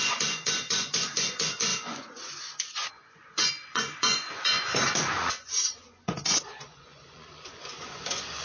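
Hammer blows on galvanized iron sheet over a steel I-beam anvil, forming a bend: a fast run of about a dozen ringing metallic strikes, roughly four a second, then a few heavier, irregular blows. The striking stops about six and a half seconds in.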